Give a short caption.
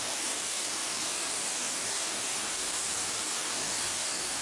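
Waterfall about 30 m high pouring onto rocks: a steady, even rush of falling water.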